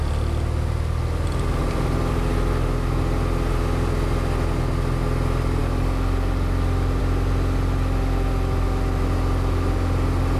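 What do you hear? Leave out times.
Diamond DA40 light aircraft's piston engine and propeller running steadily.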